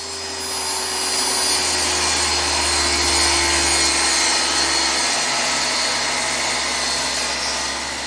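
Table saw running and cutting a lengthwise channel into a 2x2 wooden board fed along the fence, a steady sound of the blade in the wood whose tone sags slightly in pitch as it cuts.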